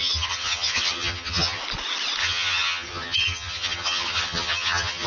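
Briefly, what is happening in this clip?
Redwood boughs and brush rustling and twigs snapping as someone clambers through slash, with irregular cracks, knocks and scrapes throughout.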